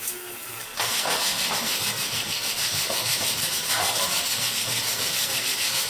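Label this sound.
scouring pad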